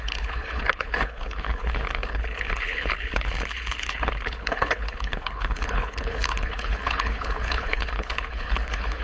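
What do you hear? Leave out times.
Cyclocross bike ridden over bumpy grass and dirt, heard from a handlebar-mounted camera: continuous rattling and clattering of the bike and mount, with tyre noise and a low wind rumble on the microphone.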